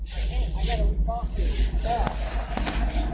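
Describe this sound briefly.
Brief, indistinct voices with rustling handling noise, over a steady low rumble.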